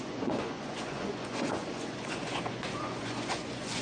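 Handling noise of a cardboard smartphone box being slid out of its sleeve and opened, with a few short soft knocks and scrapes of cardboard and plastic wrap.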